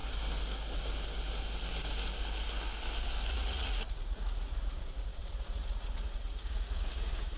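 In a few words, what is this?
model train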